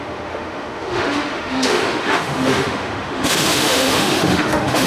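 Vertical form-fill-seal packing machine running through a bag-making cycle, with a low hum, then swishes and clicks as the film is pulled and the sealing jaws work. About three and a half seconds in comes a loud hiss with clicks over it.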